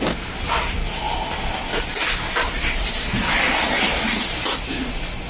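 Disposable gloves being pulled on over the cuffs of a disposable isolation gown: soft rustling of the gown and gloves, with a couple of sharper snaps, one about one and a half seconds in and another near the end.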